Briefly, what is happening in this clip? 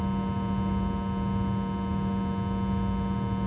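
Rolls-Royce Tay 650-15 turbofan engine of a Fokker 100 running steadily in flight, heard inside the cabin right beside the rear-mounted engine. It is a constant loud drone: a strong low hum with many steady whining tones above it and a rumble beneath.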